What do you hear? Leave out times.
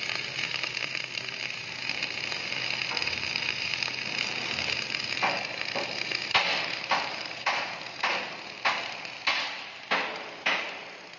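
MIG welding arc from a Koike Wel Handy Multi magnetic welding carriage, a steady crackling hiss.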